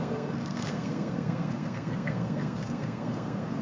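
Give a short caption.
Shih Tzu-terrier/Dachshund cross puppies and an adult dog playing on grass and dry leaves, faint scuffling with a few sharp clicks.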